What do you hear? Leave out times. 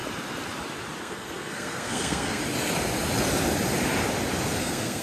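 Ocean surf breaking and washing up a sandy beach, with wind buffeting the microphone.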